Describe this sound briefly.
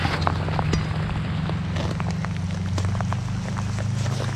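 Minelab X-Terra Pro metal detector giving short runs of steady mid-pitched target tones, some pulsing, over crunching wood-chip mulch as a target is found. Later come scraping and crunching of digging in the mulch, with faint high chirps.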